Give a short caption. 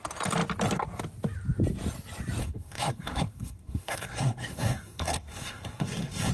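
Sharp metallic clicks and snips of a farrier's pincer-type hand tools working at a shod hoof, followed in the later part by a rasp scraping back and forth along the hoof wall in repeated strokes.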